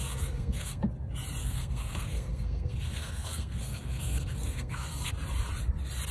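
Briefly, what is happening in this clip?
Paintbrush dry-brushing white paint across rough, textured cast concrete in quick, repeated short strokes, a dry scratchy scrubbing.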